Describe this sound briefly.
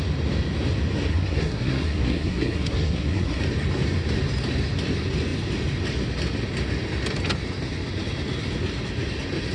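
Freight cars of a CSX mixed freight train (boxcars, gondolas and tank cars) rolling past: a steady rumble of steel wheels on rail, with occasional clicks.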